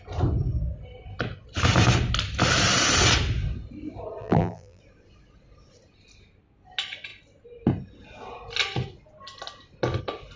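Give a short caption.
Knocks, clicks and clatter of metal parts being handled as a chrome armrest bracket and bolts are set against a chair seat.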